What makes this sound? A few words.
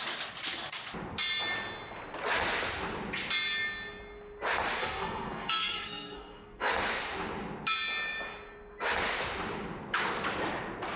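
airsoft gun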